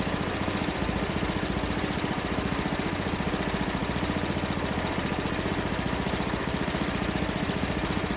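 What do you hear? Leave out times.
Tractor engine running steadily while it moves a log onto a sawmill bed.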